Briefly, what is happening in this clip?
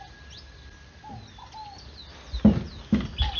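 Birds calling: repeated short falling whistles, mostly in pairs, with thin higher chirps above them.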